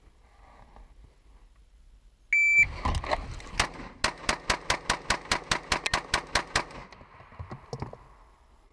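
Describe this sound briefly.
A shot-timer beep.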